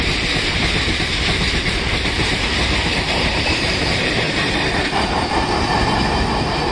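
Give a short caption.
A long freight train of open-top wagons rolling past.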